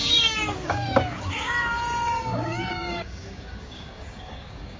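Several cats meowing over one another in overlapping, gliding calls, which stop about three seconds in.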